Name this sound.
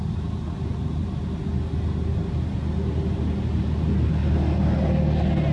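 vehicle engine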